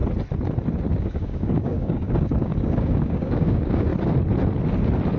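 Wind buffeting the microphone over open water, a heavy, fluctuating low rumble.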